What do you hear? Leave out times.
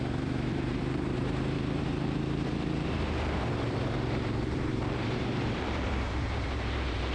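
2017 Triumph Bonneville Bobber's 1200 cc parallel-twin engine running under way through an aftermarket British Customs turn-out exhaust, its note stepping up and down several times as the throttle changes.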